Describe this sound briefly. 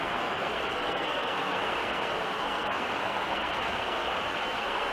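Steady, even outdoor background hiss with no pitch or rhythm; no howl or other call from the wolf.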